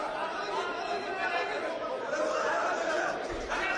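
Indistinct chatter of several voices talking and calling out, echoing in a large sports hall.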